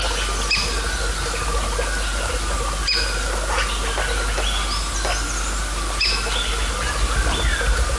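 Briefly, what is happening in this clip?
Forest birds calling, among them a maroon oriole.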